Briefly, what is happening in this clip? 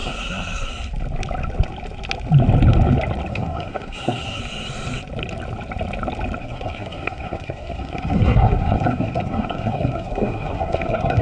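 Scuba diver breathing through a regulator, heard through an underwater camera housing.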